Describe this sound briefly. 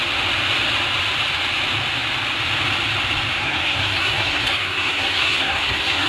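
Steady outdoor noise: a low rumble under a continuous hiss, typical of wind on an exposed camera microphone.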